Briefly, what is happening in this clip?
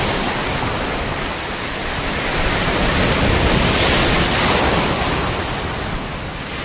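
Ocean surf breaking and washing up a sandy beach.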